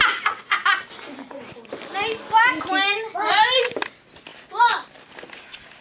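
Young children laughing and calling out excitedly, in short repeated bursts of high-pitched laughter, with a couple of sharp knocks right at the start.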